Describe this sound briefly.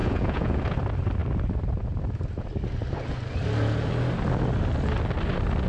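Kawasaki Versys 650's parallel-twin engine running under way, its pitch rising and falling with the throttle, under heavy wind buffeting on the microphone.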